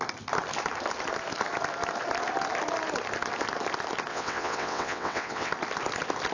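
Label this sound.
crowd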